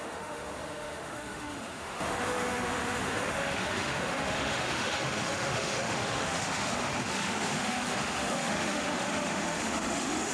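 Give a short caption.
Boeing 737 airliners' turbofan engines running on the runway: steady jet engine noise with a steady whine.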